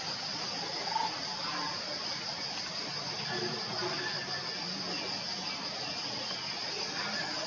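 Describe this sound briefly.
Steady drone of insects at two high pitches.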